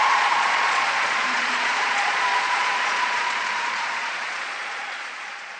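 Audience applauding, a dense steady clapping that gradually fades away near the end.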